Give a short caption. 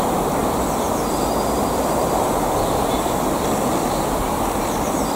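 Road traffic: cars driving over a railway level crossing, a steady rush of tyre and engine noise.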